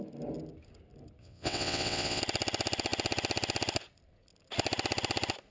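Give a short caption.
Airsoft rifle firing on full auto.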